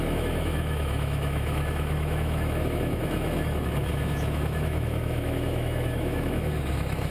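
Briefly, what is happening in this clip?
Massey Ferguson 590 tractor's four-cylinder diesel engine running steadily, heard from inside the cab.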